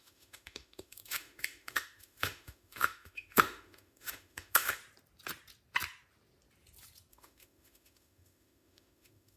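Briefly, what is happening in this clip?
A run of about a dozen sharp, sticky crackles and snaps as set coloured slime pieces are pried out of a plastic ice-cube tray.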